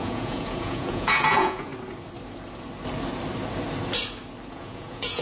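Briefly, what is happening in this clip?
Bottle gourd and pork sizzling and bubbling in a nonstick pan, with a utensil clicking and scraping against the pan as the food is stirred.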